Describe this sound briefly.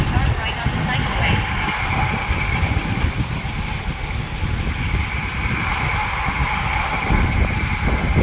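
Wind buffeting a moving bicycle-mounted camera's microphone while riding on a road, a continuous rumble with rushing noise.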